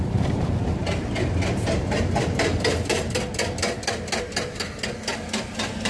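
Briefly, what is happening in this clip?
Car engine and tyre noise heard from inside the cabin while driving, a steady low rumble.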